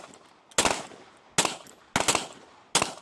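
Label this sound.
pistol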